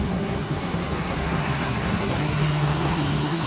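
Street traffic with a large coach's diesel engine running close by: a steady engine hum under the road noise, growing a little louder about halfway through.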